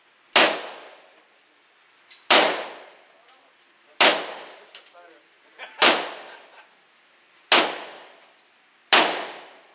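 Single gunshots at an indoor shooting range, six shots spaced about one and a half to two seconds apart, each followed by a ringing echo that dies away.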